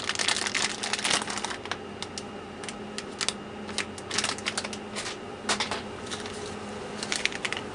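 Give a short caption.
Plastic packaging crinkling and rustling in irregular fits as it is pulled open and crumpled by hand.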